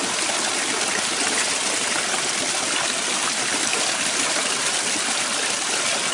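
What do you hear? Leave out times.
Small garden waterfall pouring over stone into a pond: a steady rush and splash of falling water.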